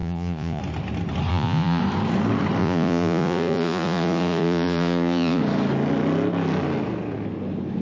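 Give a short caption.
Mopar drag cars' V8 engines running at a steady, lumpy idle.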